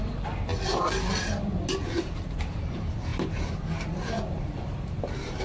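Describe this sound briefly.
Metal spatula scraping around a wok while food is stirred, with a few sharp clinks of metal on the pan.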